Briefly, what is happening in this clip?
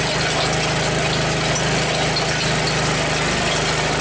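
Toro Dingo TX420 mini skid steer's engine running steadily while driving a hydraulic planetary auger that bores into gravel.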